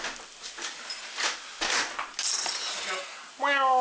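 A few light clinks and knocks on a tabletop, then near the end a single drawn-out domestic cat meow that falls in pitch, the loudest sound here.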